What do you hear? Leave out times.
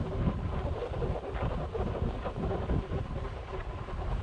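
Wind buffeting the helmet camera's microphone at speed, over the steady scrape of skis carving packed, groomed snow.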